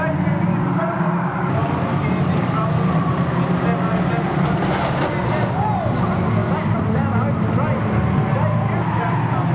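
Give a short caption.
Several banger racing cars' engines running hard together on the track, with tyres skidding and a few sharp bangs as cars hit one another.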